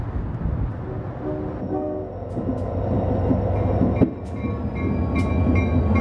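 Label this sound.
locomotive bell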